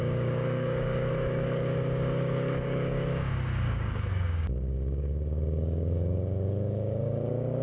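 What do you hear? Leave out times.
Exhaust note of a 2011 Subaru WRX's turbocharged flat-four through a Perrin cat-back exhaust with the stock downpipe, heard at the tailpipes while driving.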